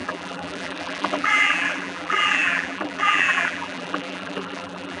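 A bird giving three harsh calls about a second apart, each dropping in pitch, over a steady background hiss.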